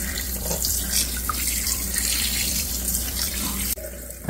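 Tap water running onto dried figs in a stainless-steel mesh strainer in a sink: a steady splashing rush. It gets quieter about four seconds in, and a single sharp knock follows just before it stops.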